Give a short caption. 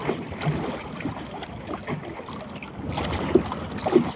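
Wind buffeting the microphone and sea water sloshing and slapping against the hull of a small outrigger fishing boat, with scattered knocks throughout.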